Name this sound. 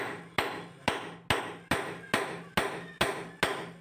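hammer and chisel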